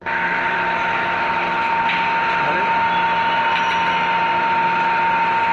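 Steady machine noise starting a moment in: a continuous whirring with a constant mid-pitched whine running through it.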